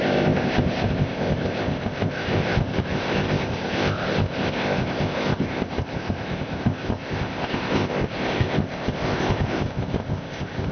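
ER9T electric multiple unit running along the line, heard from inside the carriage: a steady rumble of wheels on the rails with scattered knocks and clicks.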